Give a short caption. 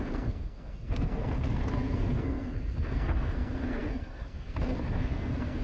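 Mountain bike riding fast down a dirt and gravel trail: continuous tyre noise and rattling of the bike over the ground, with heavy wind on the microphone, briefly dropping away now and then.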